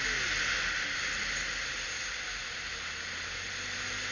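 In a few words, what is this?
snowmobile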